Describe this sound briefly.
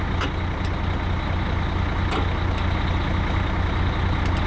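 Heavy diesel truck engine idling steadily.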